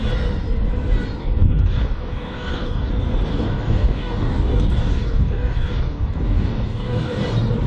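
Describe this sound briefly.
Freight train cars rolling past close by, their steel wheels clicking on the rails in a steady, repeating rhythm over a continuous rumble.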